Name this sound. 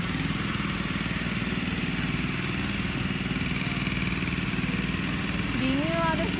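engine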